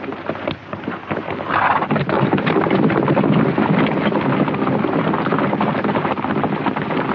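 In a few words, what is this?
horses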